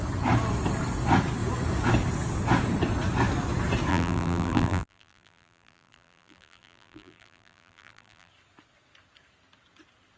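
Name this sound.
model train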